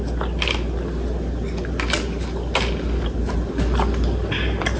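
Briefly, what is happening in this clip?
A person chewing gummy candy close to the microphone, with irregular small clicks and mouth noises over a steady low hum.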